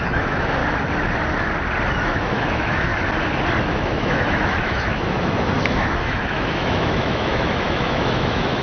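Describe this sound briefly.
Steady wind rush over the onboard camera of an Easystar 2 RC plane gliding with its motor throttled back, buffeting the microphone.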